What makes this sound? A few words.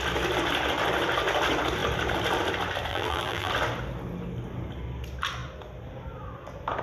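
water splashing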